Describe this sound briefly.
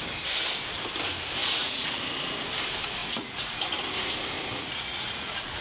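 Car-factory assembly-line noise: a steady machinery din.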